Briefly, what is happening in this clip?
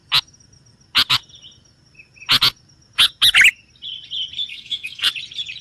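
Sooty-headed bulbuls calling agitatedly in a rival-challenging chatter used as a lure call.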